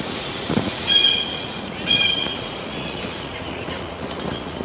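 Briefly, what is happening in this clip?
Turkey yelps.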